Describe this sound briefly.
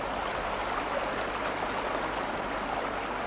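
Rushing water of a mountain stream and waterfall, a steady rush.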